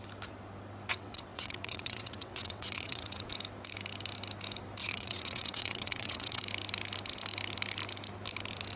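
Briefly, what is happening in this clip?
Shimano Curado K baitcasting reel fitted with an aftermarket drag clicker: separate sharp clicks as the star drag is turned.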